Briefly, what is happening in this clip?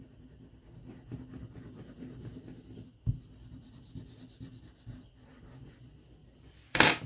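Crayon scribbling back and forth on paper, a soft rubbing scratch that runs on in stretches. It is broken by a few sharp knocks.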